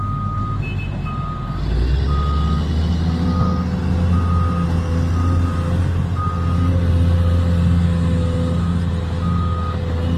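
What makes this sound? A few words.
excavator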